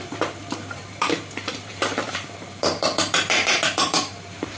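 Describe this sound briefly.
Wire whisk stirring dry gram flour in a stainless-steel bowl, its wires ticking against the bowl's side.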